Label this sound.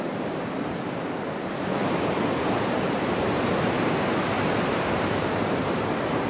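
ocean surf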